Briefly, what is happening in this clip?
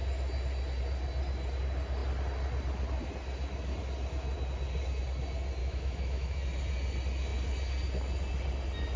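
Norfolk Southern freight train rolling along: a steady, loud rumble of locomotive and cars on the track, with a few brief high hisses.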